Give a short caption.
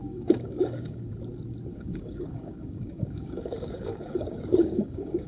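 Small waves lapping and splashing against rocks.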